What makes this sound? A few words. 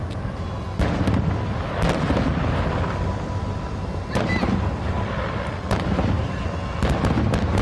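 fireworks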